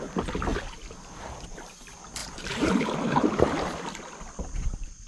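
Kayak paddle strokes splashing and dripping in river water, with a few light sharp knocks. It gets louder and splashier about halfway through.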